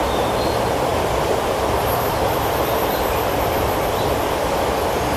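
Steady rushing of flowing stream water, an even noise that does not change in level. From about one and a half seconds in, a faint, very high, rapid chirping runs above it.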